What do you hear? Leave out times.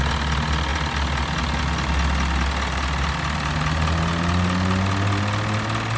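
Isuzu NPR Pro's 4,778 cc 4HL1-TC four-cylinder turbo diesel running with the bonnet open.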